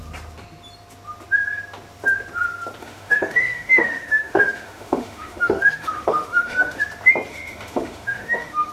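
A whistled tune of short notes hopping up and down, starting about one and a half seconds in, with a steady beat of sharp taps under it.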